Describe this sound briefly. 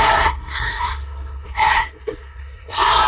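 A man wailing, a loud quavering cry that sounds almost like a bleat. It comes in bursts.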